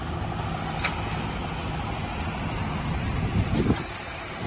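A vehicle engine idling with a steady low hum, with a faint short voice about three and a half seconds in.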